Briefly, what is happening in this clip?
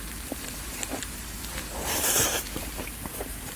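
Close-up slurping of jjapaghetti noodles.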